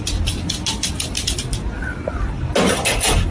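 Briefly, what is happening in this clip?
Wire dog crate rattling and clicking as a small dog pushes in through its door and settles inside; sharp metallic clicks come in clusters.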